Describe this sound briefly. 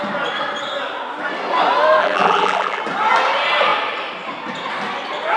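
Live indoor floorball play in a large hall: players' calls through the rally, with scattered clicks of sticks and the plastic ball on the court.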